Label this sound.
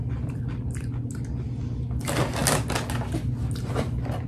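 chewing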